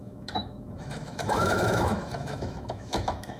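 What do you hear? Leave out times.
Brother Pacesetter electric sewing machine stitching in runs.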